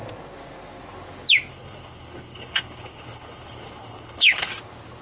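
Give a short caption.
Young cheetah chirruping: three short, high, bird-like cheeps, each falling in pitch.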